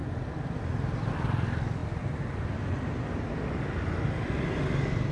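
Road traffic: cars and motorbikes passing close by, a steady wash of engine and tyre noise.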